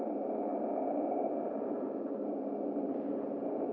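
Steady dark-ambient drone: a dense, low hum with faint held tones running through it, without a break.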